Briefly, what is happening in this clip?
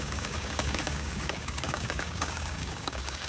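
Scattered raindrops tapping irregularly on a tent over a steady low rumble.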